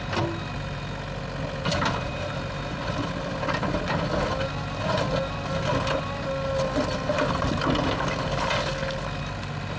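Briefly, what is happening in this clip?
JCB 3DX backhoe loader's diesel engine running steadily while the backhoe digs, with repeated sharp clanks and knocks of the bucket against stones throughout.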